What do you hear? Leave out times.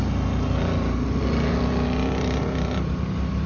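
ATV engine running under way, heard from the rider's own machine, with the pitch shifting a few times as the throttle changes.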